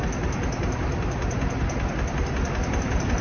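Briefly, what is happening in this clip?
Panasonic top-loading washing machine spinning its tub fast, likely in the spin cycle: a steady machine hum that grows louder as it speeds up, with a fast, dense ticking over it.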